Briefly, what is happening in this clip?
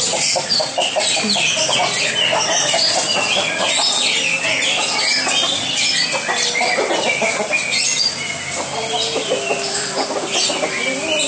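Chickens clucking, over a constant high chirping throughout.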